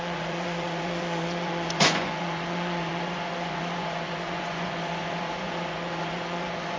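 Noctua NF-F12 PWM 120 mm case fan running, a steady hum with a few steady tones. A single sharp click about one and a half seconds in.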